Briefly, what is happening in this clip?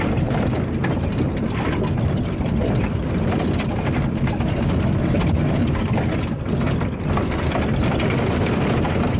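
Suzuki Katana's small four-cylinder engine running as it drives over a rough, rutted dirt track, heard from inside the cab. The body and suspension rattle and knock irregularly over the bumps.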